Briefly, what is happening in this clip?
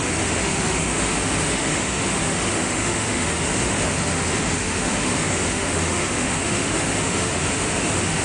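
Combine harvester working in the crop: its engine and threshing machinery run with a loud, steady mechanical din that holds unchanged throughout.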